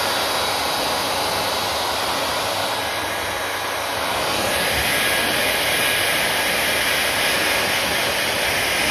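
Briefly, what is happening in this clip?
Handheld hair dryer running on a steady blast of air, its rushing blow and motor hum close up, with two slight dips in level.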